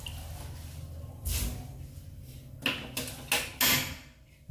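Water poured from a cup into a wok of chicken pieces to boil them, with a faint splashing run. About one and a half seconds in there is a thump, then four sharp knocks in quick succession near the end, the last the loudest.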